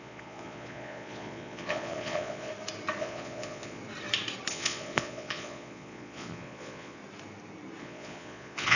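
Black spatula stirring whole spices (cumin seeds, bay leaf, cloves, cinnamon) in hot oil in a steel pot, with scattered scrapes and light clicks against the pot from about two to five and a half seconds in. A louder knock comes just before the end.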